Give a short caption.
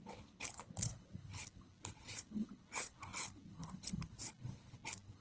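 Pencil scratching on paper in short, irregular strokes, faint.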